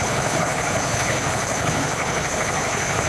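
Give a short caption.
Small tractor's engine running steadily at constant speed, driving a tractor-mounted band saw that cuts logs into firewood.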